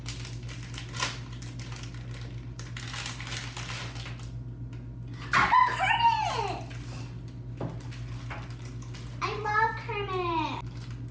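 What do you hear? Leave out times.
A foil blind bag being torn and crinkled open by hand, a dense crackling rustle with many small crackles.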